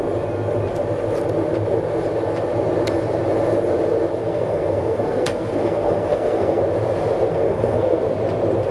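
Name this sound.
train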